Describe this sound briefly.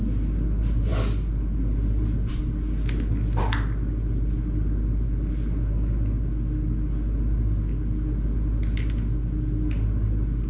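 A steady low hum, with a few faint clicks and taps scattered through it.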